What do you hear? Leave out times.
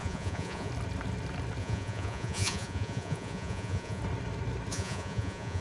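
Cooking at a pot of chicken sinigang.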